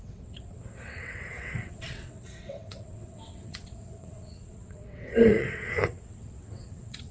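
A short slurping sip of tea from a cup about five and a half seconds in, against near silence with a faint steady high whine.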